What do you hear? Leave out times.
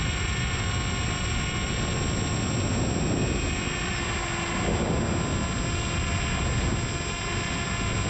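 Electric motor and pusher propeller of an AeroScout RC plane whining steadily in flight, heard from the onboard camera with a strong rush of air noise underneath. The pitch shifts a little now and then.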